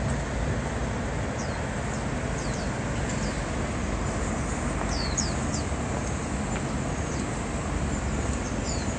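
Steady low outdoor rumble of open-air ambience, with a few short, high, falling chirps from small birds scattered through it, a pair or trio at a time.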